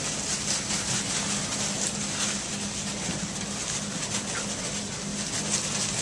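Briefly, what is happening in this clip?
Retriever puppies scuffling and pattering through loose wood shavings as they play.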